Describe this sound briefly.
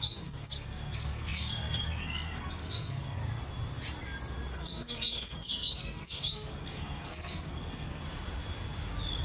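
Cinereous tit (glatik batu) singing: six bursts of rapid, high, down-slurred whistled notes, each phrase repeating one note several times in quick succession.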